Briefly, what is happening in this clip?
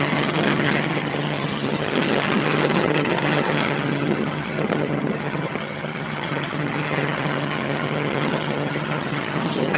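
Riding noise on a moving motorbike: steady engine running with wind and road noise.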